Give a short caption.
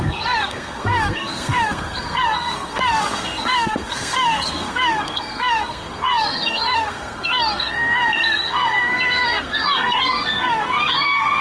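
A flock of geese honking, many short calls overlapping.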